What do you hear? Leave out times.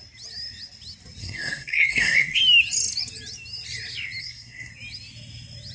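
Songbird nestlings begging in the nest.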